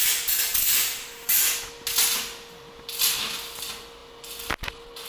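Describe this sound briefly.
A small electric wire-rope hoist goods lift working: its steel cage and pulley rattle and creak in short bursts over a faint steady hum.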